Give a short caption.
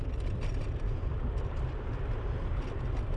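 Steady low wind rumble buffeting the microphone while riding a bicycle, mixed with road and tyre noise and scattered light clicks and rattles.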